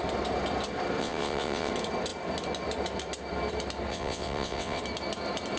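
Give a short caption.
EWS Class 67 diesel locomotive 67022 passing close as a light engine, its two-stroke V12 engine running under a rapid, steady clatter of sharp clicks from its wheels on the track.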